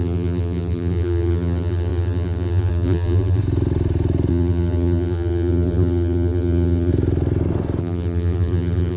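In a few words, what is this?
dirt bike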